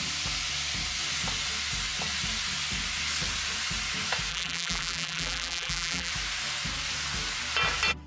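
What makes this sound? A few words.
frying pan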